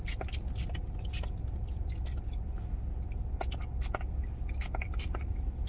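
Scattered short clicks and light rustles at an irregular pace, over the steady low hum of a car engine idling.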